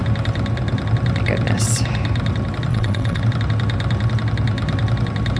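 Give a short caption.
Ashford Elizabeth II spinning wheel running steadily under treadling while plying, the turning wheel, flyer and bobbin giving a continuous even whir with a low hum.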